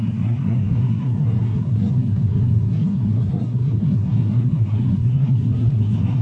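Steady low rumble with a faint hiss above it, unchanging throughout.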